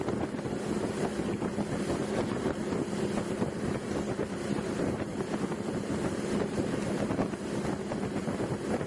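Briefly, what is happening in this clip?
Motorboat engine running steadily at cruising speed, a constant drone, with wind rushing over the microphone.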